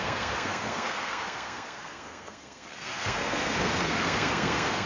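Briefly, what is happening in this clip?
Small lake waves breaking and washing up a pebble beach.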